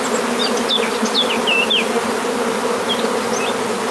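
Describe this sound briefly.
Steady hum of a mass of honey bees flying around opened hives. The colony is stirred up by having its frames handled and shaken out.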